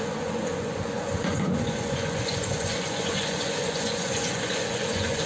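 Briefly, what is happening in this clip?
Diced onion and tomato sizzling in oil in a stainless steel pan, with a metal slotted spatula clinking and scraping against the pan in sharp, irregular taps as the tomatoes are pushed in and stirred. A steady hum runs underneath.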